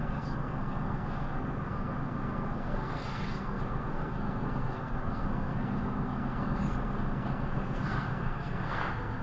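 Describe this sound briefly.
Car driving heard from inside the cabin: steady engine and road rumble as the car picks up speed to around 40 mph.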